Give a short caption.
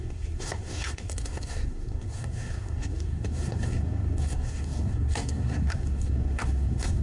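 A large knife cutting a whole raw cabbage in half on a steel plate: crisp crunching and tearing as the blade goes through the leaves.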